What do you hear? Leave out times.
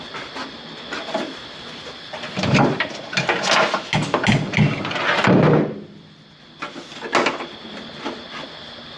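Hammer tapping on car body metal, bodywork on the MG Midget's panel. Scattered knocks.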